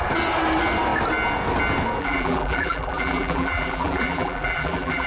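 Electric commuter train passing over a level crossing, its wheels rumbling and clattering on the rails. A railway crossing bell dings about three times a second throughout.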